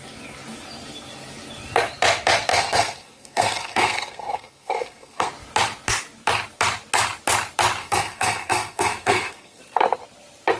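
Hammer driving small nails into a small wooden frame: a quick run of sharp blows, about three a second, beginning about one and a half seconds in, then two last taps near the end.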